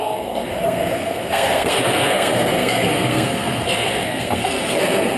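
Ice hockey play around the goal: a steady scrape of skates on ice with sticks clacking. There is a sharp knock about one and a half seconds in, then a few lighter knocks.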